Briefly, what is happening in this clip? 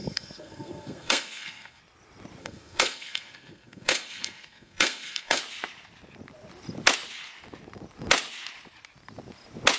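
Yugoslav SKS semi-automatic rifle fired in a rapid string.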